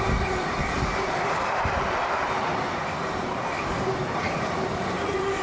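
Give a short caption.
A train running through on the rails.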